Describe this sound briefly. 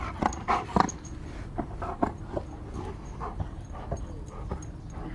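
Giant Schnauzer whimpering and panting in short bursts, excited.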